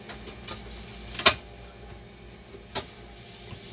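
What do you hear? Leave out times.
A handful of separate sharp clicks and knocks.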